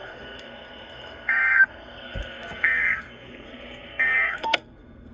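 NOAA Weather Radio end-of-message SAME data tones through a Motorola handheld radio's speaker: three short, identical buzzy bursts about a second and a half apart over faint radio hiss. They mark the end of the Emergency Alert System warning message.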